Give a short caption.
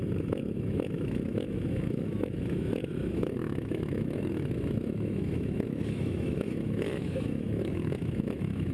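Dirt-track racing motorcycle engine running hard lap after lap, heard from a camera mounted on the bike, with a heavy low rumble of engine and wind.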